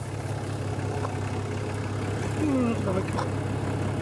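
Off-road 4x4's engine idling steadily while the vehicle sits stuck in deep mud, with a couple of sharp knocks.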